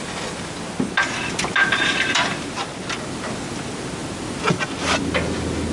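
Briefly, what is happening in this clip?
Scattered light knocks, taps and clicks of hand work on cedar shingle siding on a scaffold plank: shingles and tools being handled and set against the wall.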